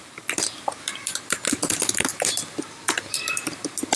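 Typing on a computer keyboard: an uneven run of quick key clicks, starting about half a second in.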